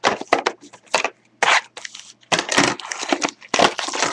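Trading card pack wrapper crinkling and crackling in the hands as it is pulled from the box and opened, in a run of short, uneven bursts with a longer rasp near the end.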